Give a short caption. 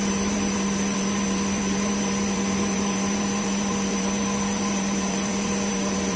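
Multicam 5000 Series CNC router spindle running steadily while milling 3/4-inch aluminum plate with a 1/2-inch spiral O-flute bit. It makes an even hum with fainter higher whining tones that do not change.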